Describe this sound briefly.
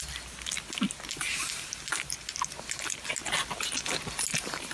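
Three-week-old pug puppies licking and smacking at soft fresh food on a plate, their first tastes of solid food: a faint, irregular stream of small wet clicks and smacks.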